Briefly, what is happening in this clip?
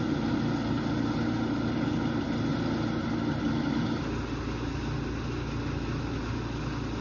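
A small engine or motor running steadily.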